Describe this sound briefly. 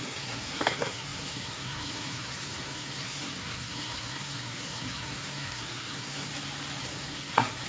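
Bamboo shoots and onions sizzling in a frying pan while being stirred with a wooden spoon.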